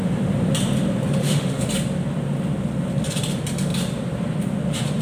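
Duct tape being pulled off the roll in several short tearing strips as it is wound around a mooring-rope strand end, over a steady low hum of ship's machinery.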